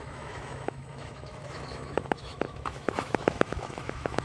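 Sharp, irregular clicks and taps on sandstone rock, growing denser from about two seconds in, as the RC rock crawler is driven up the rock face.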